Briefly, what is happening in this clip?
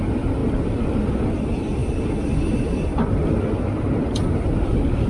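Velomobile rolling slowly along a cycle path: a steady low rumble of the ride.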